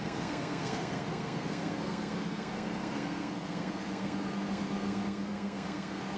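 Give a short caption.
Cabin sound of a MAN 11.220 midi bus under way.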